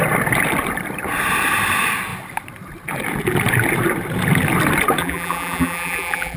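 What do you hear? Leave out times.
A scuba diver breathing through a regulator underwater.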